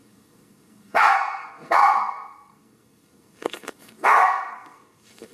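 Shih Tzu barking: three loud single barks, the first two close together and the third about two seconds later, each dying away quickly, with a few faint clicks between them.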